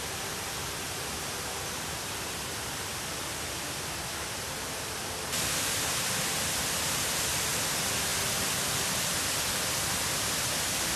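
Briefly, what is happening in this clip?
Steady rushing of a waterfall, water pouring over rock into a pool.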